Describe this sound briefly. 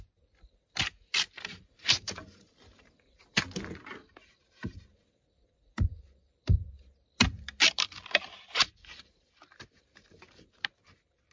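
Irregular sharp knocks, clicks and scrapes in short clusters.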